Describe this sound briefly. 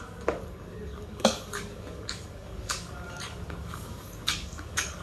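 Spoon and fork clinking and scraping on a metal sizzling plate, in irregular sharp clinks, with chewing of the chicken sisig between them.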